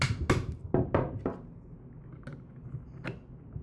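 Small hammer tapping a steel hinge pin through the holes of a lawn mower chute deflector bracket: about five light, sharp taps, slowing and stopping about one and a half seconds in. Two faint clicks follow.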